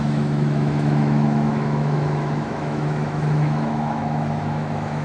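Boat engine running on the river with a steady low drone.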